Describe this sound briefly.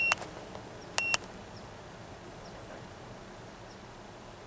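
Handheld Topdon OBD2 scan tool giving short, high key-press beeps as its buttons are pressed to move through the menus, about eight beeps spaced unevenly with near silence between.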